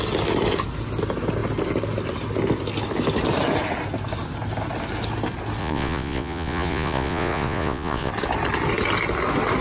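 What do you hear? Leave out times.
Lexus GX SUV crawling slowly up a rocky hill: tyres crunching and grinding over loose rock and gravel, with a continuous crackle, scattered stone clicks and an occasional sharp knock of a rock, and the engine running low underneath.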